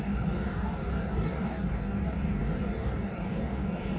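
Steady running noise inside the passenger cabin of a Hayabusa shinkansen travelling at speed: a deep low hum with an even rushing hiss on top, unchanging throughout.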